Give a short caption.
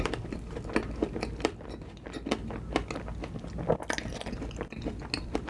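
Close-miked chewing of a mouthful of soft strawberry rare cheesecake with a crumble topping: many irregular short wet clicks and smacks from the mouth.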